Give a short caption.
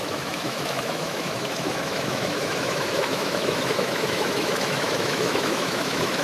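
Small rocky mountain stream running over stones and spilling down a little waterfall between boulders.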